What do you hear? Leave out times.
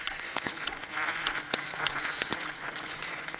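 Close-up handling noise: a plastic sack crinkling and rubber-gloved hands scraping against tree bark, making many sharp, irregular crackles. Insects buzz steadily underneath.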